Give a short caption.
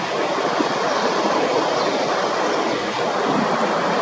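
Steady rushing noise of ocean surf washing on a beach.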